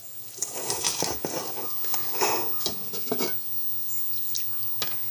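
A wire whisk stirring batter in a large bowl: soft wet squishing with scattered light clicks of the wires against the bowl, over a low steady hum.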